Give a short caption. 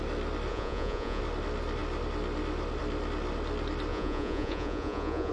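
Outdoor unit of an R-410A heat pump running steadily, its scroll compressor making a harsh mechanical noise that sounds horrible, as if it is about to come apart: the sign of an internal mechanical failure, the compressor barely pumping and drawing only 3.6 amps.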